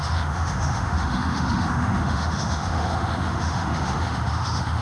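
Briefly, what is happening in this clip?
Steady wind rumbling on the microphone, with many short, faint, high chirps scattered through it.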